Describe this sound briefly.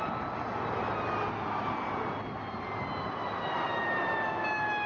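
Pierce Enforcer fire engine's engine running as it pulls out.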